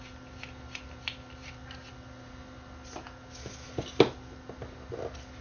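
Scattered light clicks and taps of a screwdriver driving a small screw through a metal heatsink on an amplifier IC, with the metal parts handled; the sharpest click comes about three and a half seconds in, another just before the end.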